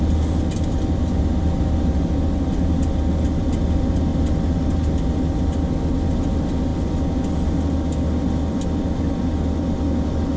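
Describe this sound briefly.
Steady flight-deck noise of a Boeing 737-800 climbing after takeoff: a constant rush of air with a low engine drone beneath it, and a faint steady tone over it.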